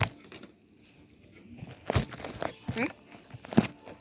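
Handling noise: a couple of short knocks, then soft rustling of fabric as a handheld camera is moved over bedding, with a voice speaking briefly near the end.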